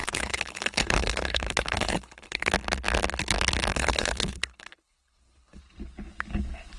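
Storm wind and rain buffeting the microphone in loud gusts with a heavy low rumble, cutting off suddenly about four and a half seconds in. After that, quieter noise with a few soft knocks.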